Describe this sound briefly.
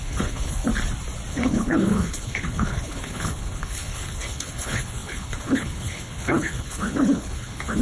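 Welsh Terrier puppy growling in short throaty bursts while squaring off with a hen.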